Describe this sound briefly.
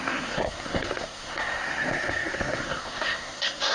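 Spinning fishing reel being cranked and handled while a hooked gar pike is reeled in: a run of clicks.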